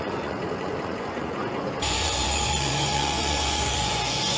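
C-5 Galaxy's turbofan engines running: a steady rushing noise that jumps louder about two seconds in, with a steady high whine over a low rumble.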